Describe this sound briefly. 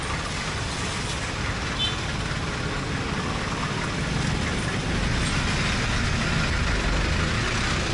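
Street traffic: vehicle engines running close by with a steady low rumble.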